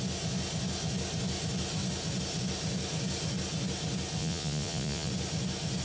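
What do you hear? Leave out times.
Diesel-electric freight locomotive standing and idling close by: a steady low engine throb under a loud hiss.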